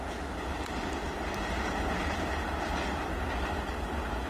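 The rear wagons of a RO-RO freight train carrying lorries roll away along the track: a steady low rumble of wheels on rails, with a sharp click about a second in.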